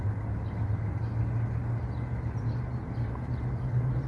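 Steady low rumble of distant road traffic, with a few faint, short bird chirps over it.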